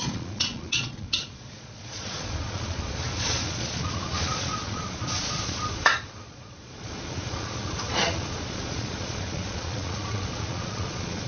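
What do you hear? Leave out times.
Instant noodles blanching in hot water in a steel wok: a steady bubbling hiss.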